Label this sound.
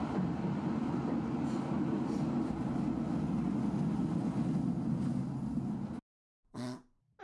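subway train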